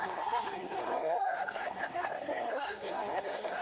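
Ballpark crowd chatter: many spectators talking at once, the voices overlapping into a steady babble.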